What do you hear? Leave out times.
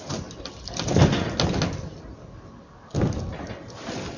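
Old polycarbonate roofing sheets crackling, rustling and clicking in irregular bursts as they are pulled at and walked on. A faint steady hum runs underneath.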